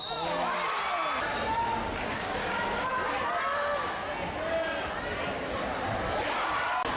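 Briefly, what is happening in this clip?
Live sound of a basketball game in a crowded gym, echoing: crowd voices and shouts, with a ball bouncing on the court and sneakers squeaking, broken by a few abrupt edits between clips.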